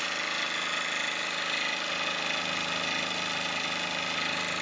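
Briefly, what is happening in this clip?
Wilesco D24 model steam engine running steadily, a fast continuous chuffing and mechanical clatter as it drives a small generator by a belt.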